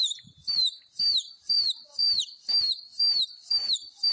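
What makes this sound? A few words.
whistling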